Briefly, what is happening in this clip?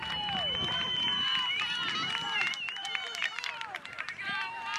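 Many voices of field hockey players and sideline spectators shouting and calling across the pitch, overlapping throughout.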